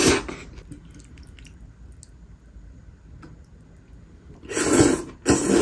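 Close-up eating sounds: soft chewing clicks, with three short noisy bursts of about half a second each, one at the start and two close together near the end.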